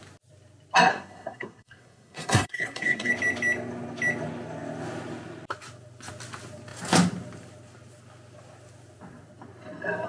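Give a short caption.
Samsung microwave oven being used: door and plate clunks as the squash is put in, a quick run of keypad beeps as the time is set.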